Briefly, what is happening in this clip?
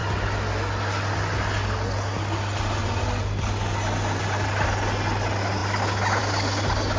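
Traxxas TRX-6 Mercedes-Benz G63 6x6 RC crawler driving on a hard stone floor: the steady whir of its electric motor and gears, rising and falling a little in pitch with the throttle, over a constant low hum.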